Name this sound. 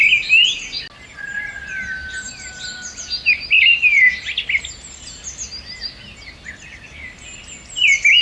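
songbird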